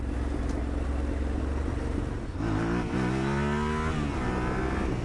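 Yamaha Ténéré 700's parallel-twin engine running at low revs. About two and a half seconds in, the motorcycle accelerates and the engine note rises in pitch, with wind noise on the helmet microphone throughout.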